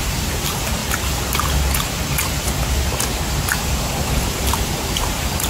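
Close-up chewing of a mouthful of raw horse mackerel sashimi, heard as irregular soft wet clicks and smacks, several a second.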